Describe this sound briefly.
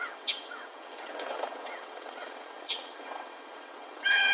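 Several wild birds calling.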